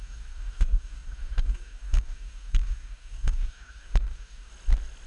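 Footsteps of a person walking through grass and brush, about one and a half steps a second, heard as dull regular thumps through a body-worn action camera, over a steady low rumble.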